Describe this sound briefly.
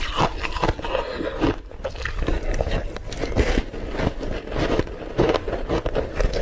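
Block ice frozen with mixed berries and coated in matcha powder being bitten and chewed close to the microphones: a dense, unbroken run of loud cracks and crunches.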